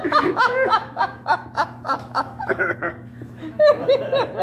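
A small group laughing together in quick, repeated bursts of chuckling.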